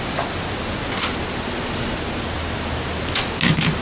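Glass marbles clicking against each other and against a board made of PVC pipe sections as game pieces are handled and placed: one light click about a second in, then a quick cluster of sharper clicks near the end.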